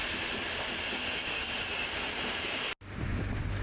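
Passenger train coaches rolling past on the track: a steady rushing of wheels on rails with a fast, regular ticking, about four a second. About three seconds in the sound cuts off abruptly and gives way to wind on the microphone over a steady low hum from a boat.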